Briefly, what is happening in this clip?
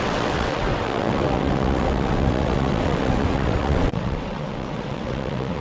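Ocean surf washing against a rocky shore, a steady rushing with low rumbles of wind on the microphone.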